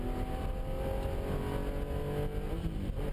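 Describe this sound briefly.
Porsche 996's flat-six engine driven hard on track, heard from inside the cabin.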